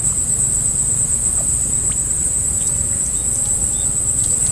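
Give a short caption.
Steady high-pitched insect chorus over a low rumble of wind on the microphone.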